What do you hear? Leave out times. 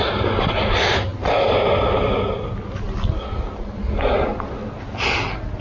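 The man filming breathing hard, out of breath from climbing: a few loud breaths.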